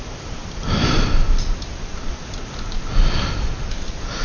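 A person breathing in through the nose close to the microphone, twice: about a second in and again past three seconds, with a few faint clicks.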